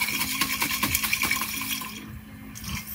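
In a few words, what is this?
dripping liquid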